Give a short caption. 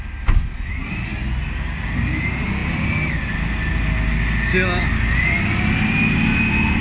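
Refuse lorry's rear bin lift tipping wheelie bins.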